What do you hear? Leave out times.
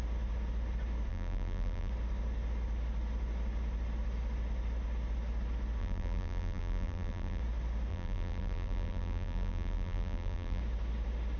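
Semi truck's diesel engine idling, a steady low rumble heard from inside the cab.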